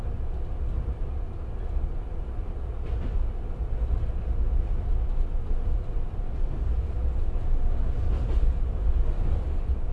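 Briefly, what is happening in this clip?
Interior running sound of a Tsugaru 21 diesel railcar at about 40 km/h: its Niigata Tekko DMF13HZ diesel engine and wheels on rail give a steady low rumble.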